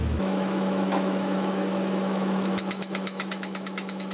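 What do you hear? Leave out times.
Stick-welding arc crackling and hissing over a low electrical hum.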